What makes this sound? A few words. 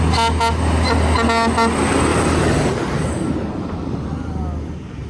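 vehicle horn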